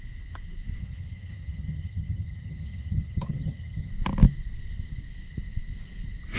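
Crickets trilling steadily in a fast, even pulse, with a second steady insect tone below it. A few short knocks cut in, the loudest a little past halfway.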